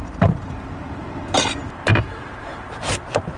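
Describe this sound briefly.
Kitchen knife cutting butternut squash on a wooden cutting board.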